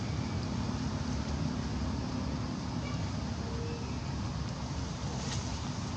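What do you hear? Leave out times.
Wind blowing on the microphone outdoors: a steady, unbroken low noise with hiss above it.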